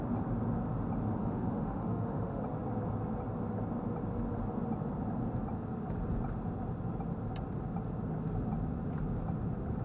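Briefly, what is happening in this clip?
Steady road noise inside a moving car's cabin: a low rumble of tyres and engine on the highway, with faint humming tones that drift slowly in pitch as speed changes.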